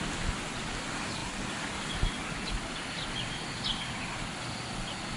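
Footsteps on a concrete path, a few soft low thumps over a steady outdoor hiss, with a few brief bird chirps in the middle.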